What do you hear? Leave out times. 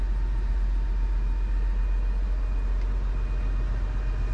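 Boat's inboard engine running steadily under way, heard from inside the wheelhouse as an even, deep drone.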